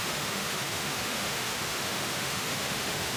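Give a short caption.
Flowing water rushing steadily and evenly, with no change throughout.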